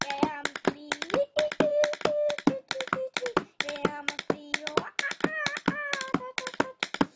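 A pencil tapped rapidly as a drumstick, about four or five sharp taps a second, under a child singing wordless held notes that jump up and down in pitch.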